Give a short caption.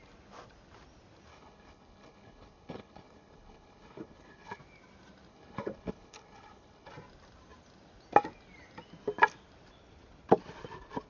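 Peeled wooden poles knocking against each other and the ground as they are handled and laid side by side for a shelter floor: scattered sharp knocks, a few early on.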